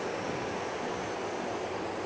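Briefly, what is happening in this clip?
Distant jet engine noise from the Antonov An-124-100M's four Progress D-18T turbofans at climb power after takeoff, a steady rushing rumble.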